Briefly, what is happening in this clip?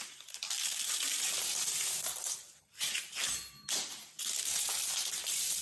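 A scraper cracking and crumbling a brittle white textured coating off a wall, in several long scraping passes, with a crackle of sharp clicks as the flakes break and fall.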